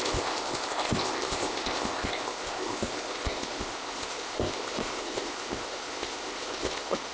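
A runner's footfalls on a wet forest trail, about two and a half steps a second, over a steady hiss of rain.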